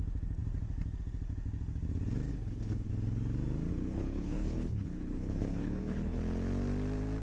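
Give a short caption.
KTM 950 V-twin motorcycle engine running at low revs.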